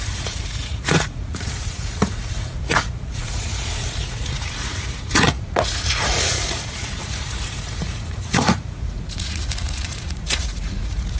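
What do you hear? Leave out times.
A hand working a large mass of fluffy slime, mostly very quiet.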